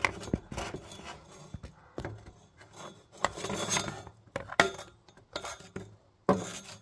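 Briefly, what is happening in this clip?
Handling noise: irregular rubbing and scraping with a few light clicks.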